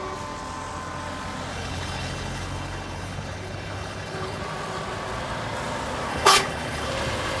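Lorries in a slow convoy driving past with engines running, and steady horn tones sounding throughout. About two-thirds of the way in comes one short, loud truck-horn blast.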